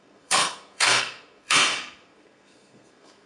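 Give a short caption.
Hammer repeatedly striking an Olivetti Lettera 25 portable typewriter: sharp metallic clacks and rattles of its keys and typebars.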